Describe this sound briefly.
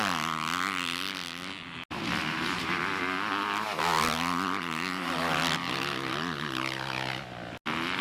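Motocross dirt bikes racing, their engines revving up and down as riders work the throttle and shift through the corners.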